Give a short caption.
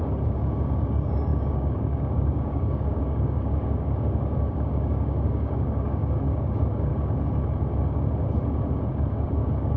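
Caterpillar C9 ACERT diesel engine of a 2004 Neoplan AN459 articulated transit bus, heard from on board.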